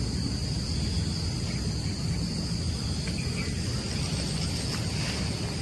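Steady, high-pitched chirring of insects over a low rumble.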